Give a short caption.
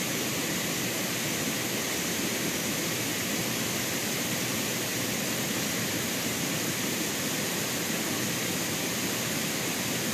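Steady, even rush of a clear stream flowing over rocks below a waterfall.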